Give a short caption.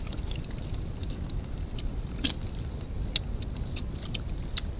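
Wild boar piglets feeding at a water hole right by the microphone: irregular small clicks and crunches of chewing and rooting, over a steady hiss.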